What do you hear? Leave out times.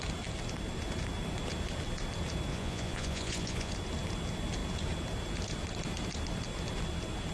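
Squirrel chewing a piece of fruit.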